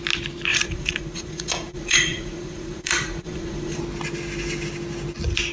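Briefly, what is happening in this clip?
Nikon FM2n film SLR being handled as its lens is turned and film is loaded: scattered sharp mechanical clicks and snaps.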